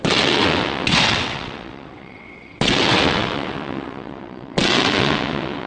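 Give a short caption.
Raccoon Fireworks Holy Nishiki canister shells bursting.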